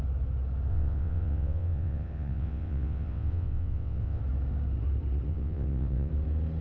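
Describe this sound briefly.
Suzuki GSX600F inline-four motorcycle engine running under way.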